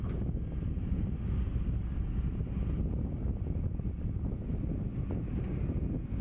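Kobelco 7055 crawler crane's diesel engine running steadily, a low rumble holding the load on its hoist.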